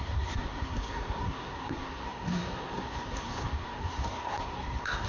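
Light taps and clicks of plastic spice jars and lids being handled over a thin steady tone, with a sharper knock about five seconds in.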